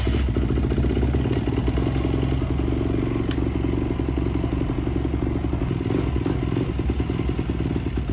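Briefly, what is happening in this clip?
2005 Yamaha YZ450F's 450 cc single-cylinder four-stroke engine, with an FMF silencer, being kick-started.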